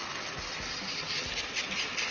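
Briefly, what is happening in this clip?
Battery-powered Plarail toy trains running on plastic track, their small electric motors and gears whirring with a rattle of wheels on the track. The sound swells and fades several times as the trains pass close.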